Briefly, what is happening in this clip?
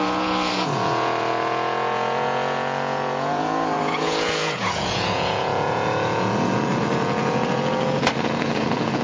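Drag race car engines.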